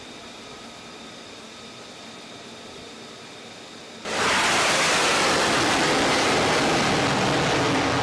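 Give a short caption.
F-35C fighter jet engine roar, a loud, full rushing noise.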